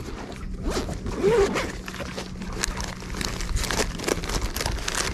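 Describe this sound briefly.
Fishing reel being wound to retrieve a lure: a fast, continuous rattling from the reel's gears, with a low steady hum underneath.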